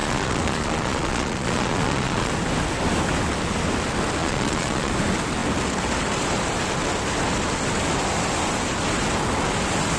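Steady rushing noise of wind and road from a moving vehicle at speed, with no clear engine note, cutting off suddenly near the end.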